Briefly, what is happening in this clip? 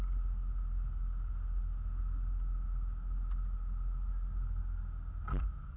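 Motorboat engine running steadily at speed.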